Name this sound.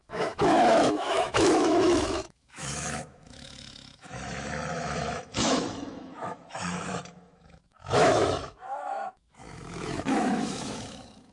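tiger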